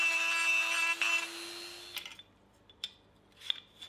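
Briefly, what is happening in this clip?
A handheld rotary tool with a conical grinding bit gives a steady high whine as it grinds into the steel of a ball swage held in a vise.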